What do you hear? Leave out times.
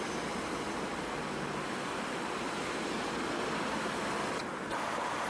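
Steady street traffic noise of passing cars.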